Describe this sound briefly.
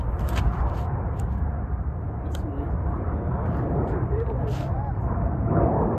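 Outdoor ambience: a steady low wind rumble on the microphone with faint, distant voices and a few light clicks.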